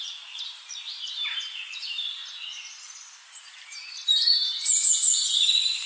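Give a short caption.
Several small birds singing and chirping together, a mix of high trills, warbles and whistled notes, swelling louder several times.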